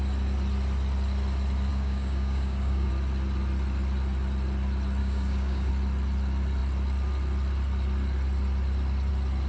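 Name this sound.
engine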